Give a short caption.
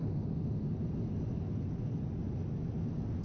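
Steady low rumble of a Boeing 777-300ER's economy cabin in cruise: engine and airflow noise.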